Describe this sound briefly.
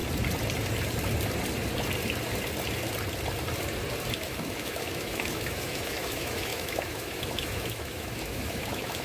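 Heavy rain falling steadily, with low rumbles of thunder swelling and fading a few times.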